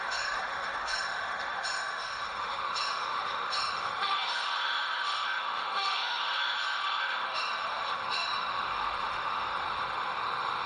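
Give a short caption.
Diesel locomotive sounds over a steady running noise.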